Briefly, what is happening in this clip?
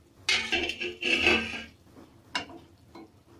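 Wooden spatula stirring a cooked tomato-onion masala in a non-stick pan.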